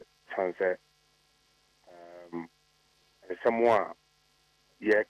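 Speech heard over a telephone line, in short phrases broken by pauses, with a steady electrical hum running underneath.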